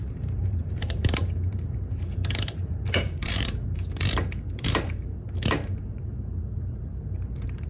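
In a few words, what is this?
ratchet wrench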